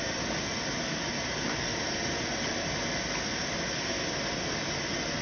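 Steady, even hiss with no breaks or changes.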